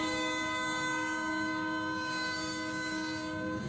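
Air horn of a KCSM EMD GP38-2 locomotive holding one long, steady chord that cuts off shortly before the end. Underneath it is the rumble and clatter of the passing freight train on the rails.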